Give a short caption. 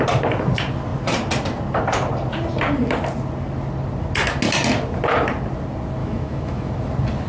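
Scattered light clicks and clacks of backgammon checkers and dice on boards around the room, irregular and unhurried, over a low room hum.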